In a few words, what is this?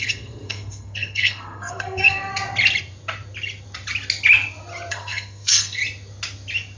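budgie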